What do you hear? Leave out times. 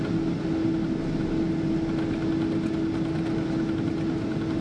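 Cabin noise inside a Boeing 777-200ER moving on the ground: jet engines at low power and cabin air, a steady loud hum with a constant drone.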